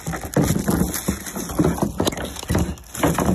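Irregular hollow knocks and clunks, several a second, as a plastic headlight assembly is pushed and worked into its mount on a car's front end.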